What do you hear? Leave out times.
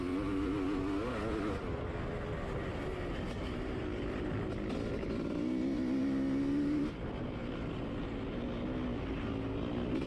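1996 Honda CR500's 491 cc two-stroke single-cylinder engine, heard from on board, revving up and down repeatedly as the dirt bike is ridden along the trail, its pitch rising and falling over and over with the throttle and gear changes.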